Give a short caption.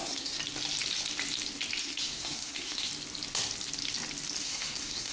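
Small whole fish shallow-frying in oil in a nonstick pan: a steady sizzle with oil popping and spitting. A fork scrapes and taps against the pan now and then as the fish are turned.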